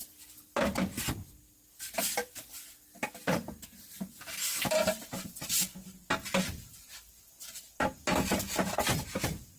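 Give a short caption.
Chopping with a blade.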